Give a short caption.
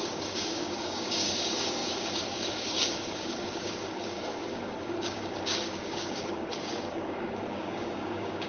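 A steady machine hum, like a kitchen appliance fan running.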